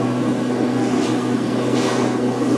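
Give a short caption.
Steady low room hum.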